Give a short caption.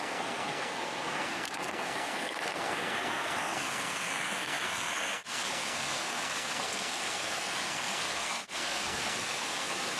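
Mountain creek water rushing steadily close by, a loud even wash. The sound drops out for an instant several times.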